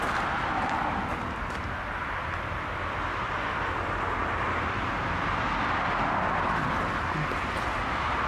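Steady outdoor hiss with no distinct event, swelling gently about half a second in and again around six and a half seconds in.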